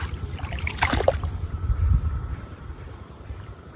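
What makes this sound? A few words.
splashing water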